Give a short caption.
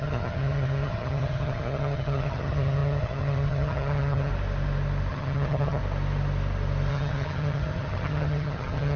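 Sumitomo S265F2 long-reach excavator's diesel engine running steadily under load, a low pulsing hum, with a higher steady whine that comes and goes as the boom and bucket move.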